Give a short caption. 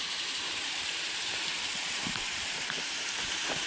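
Steady rushing of creek water running over rocks, with a few scattered sharp clicks on top.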